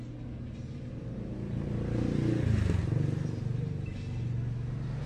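Steady low engine hum of a motor vehicle, growing louder about one and a half to two and a half seconds in, then easing back to a steady level.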